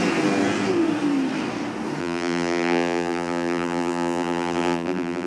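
Lightning sprint car engines racing on a dirt oval, several at once, their pitch rising and falling as the cars accelerate, pass and lift for the turns.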